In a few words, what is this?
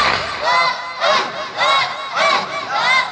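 chanting crowd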